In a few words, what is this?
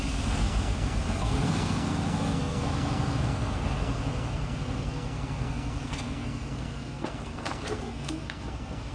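car engine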